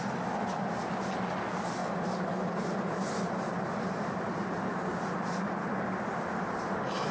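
Distant passenger train running across a railway viaduct: a steady low rumble, with a few faint brief high sounds now and then.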